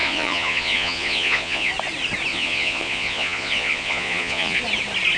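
A flock of young Giriraja chickens peeping and cheeping all at once: a continuous chorus of many short, high, falling calls overlapping, with a few lower calls among them.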